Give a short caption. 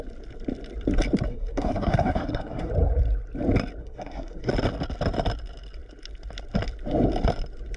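Underwater sound picked up by an action camera in its waterproof housing as the diver swims: water rushing and gurgling past the housing over a low rumble.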